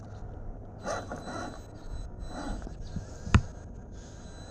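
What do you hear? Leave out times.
Electric RC rock crawler with a 550 brushed motor working against a log stump and tipping onto its roof: motor and gears whirring under load over a faint steady high whine, with rough scrabbling and knocks.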